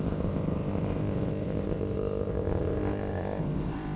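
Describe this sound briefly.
Yamaha WR250F dirt bike's single-cylinder four-stroke engine running under way on a trail, its note holding steady in stretches and rising and falling several times as the throttle opens and closes.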